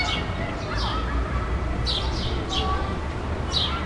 Ramenskoye - A nice day.
Childrens play, Sparrows chirp, Wind noise.